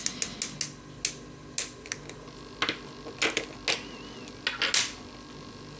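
Sharp plastic clicks from a Square-1 puzzle as its layers are twisted and forced, an irregular run of clicks with the loudest about five seconds in, as two edge pieces pop out of the puzzle.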